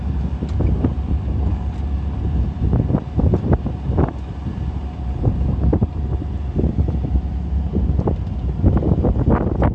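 Wind buffeting the microphone through a moving vehicle's open window, over the vehicle's steady low rumble as it drives. Frequent short knocks and gusts grow denser near the end.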